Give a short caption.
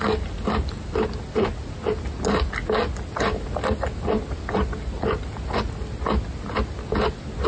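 Close-miked mouth sounds of a person chewing and biting raw aloe vera leaf gel with honey: a dense run of short, irregular clicks.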